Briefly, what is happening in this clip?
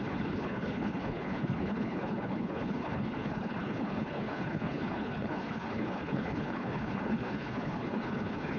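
Loaded container wagons of a freight train rolling past on the track: a steady rumble and clatter of wheels over the rails, with thin high ringing tones.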